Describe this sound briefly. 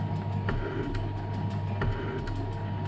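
Metal shaper running and taking cuts.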